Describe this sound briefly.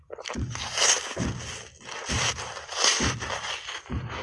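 Close-miked mouth sounds of biting and chewing a frozen foam ice bar coated in milk powder: sharp crunches, a short pause.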